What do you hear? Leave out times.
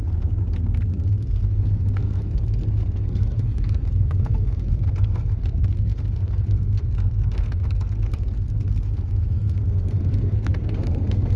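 Inside a moving car on a rain-soaked, flooded road: a steady low drone of the engine and tyres, with rain tapping constantly on the roof and windscreen.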